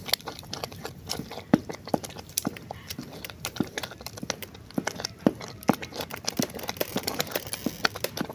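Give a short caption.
Wooden spoon stirring a thick pot of pumpkin leaves in peanut sauce, knocking and scraping against the sides of an aluminium pot in many quick irregular clicks.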